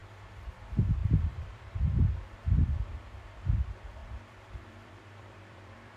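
Coloring pen working on a drawing clipped to a board, heard as four dull, low bumps in the first four seconds over a steady low hum.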